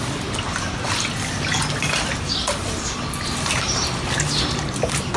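Water sloshing and dripping as goat intestines are washed by hand in a bucket of water, with small scattered splashes. A faint steady hum runs underneath.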